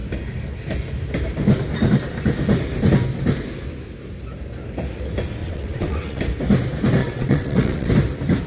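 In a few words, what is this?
freight train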